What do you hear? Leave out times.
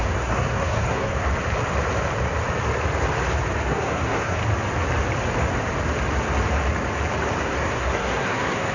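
Public fountain's water jets spraying and splashing down into the basin: a steady, even rush of falling water.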